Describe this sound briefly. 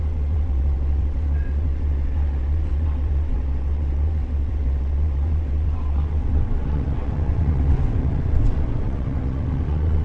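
KiHa 47 diesel railcar running, heard from inside the car: a steady low engine drone with wheels on rail.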